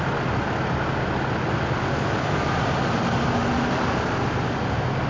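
Steady low hum of idling vehicle engines over street traffic noise, with a car driving past about four seconds in.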